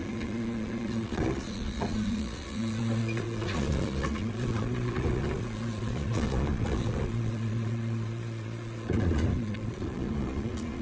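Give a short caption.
Mack LR garbage truck engine running at raised speed while the Leach Alpha III rear-loader packer works.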